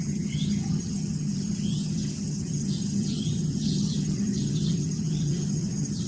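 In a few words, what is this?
insects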